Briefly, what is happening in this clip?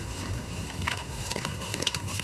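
Shiba Inu chewing and mouthing a sheet face mask.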